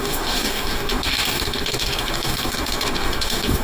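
Laptop keyboard keys, the Esc key among them, pressed over and over: a quick run of light plastic clicks, with a duller knock near the end.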